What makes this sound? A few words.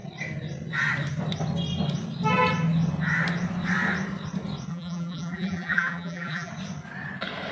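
bird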